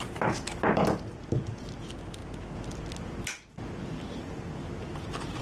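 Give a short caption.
Intermittent handling noises of jute filigree craft work: scattered short clicks, snips and rustles from jute twine, glue and small tools such as scissors and tweezers.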